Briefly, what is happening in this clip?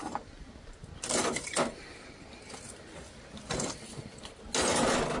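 Metal tongs clinking and scraping against a charcoal grill while flatbread is turned on the coals: a handful of separate short clatters.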